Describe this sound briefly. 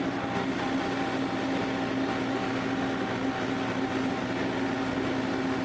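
Case David Brown 995 tractor's diesel engine running as the tractor drives along.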